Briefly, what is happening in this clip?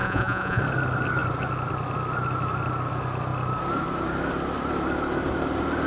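Motorcycle engine running under way, with wind rushing over a helmet-mounted microphone; the engine note shifts a couple of times.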